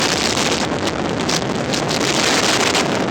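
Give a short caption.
Loud, steady wind rush buffeting the microphone of a camera carried on a moving motor scooter.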